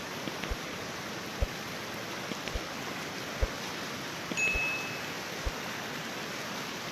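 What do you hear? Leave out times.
Fast muddy floodwater rushing down a swollen wadi, a steady broad rush of water.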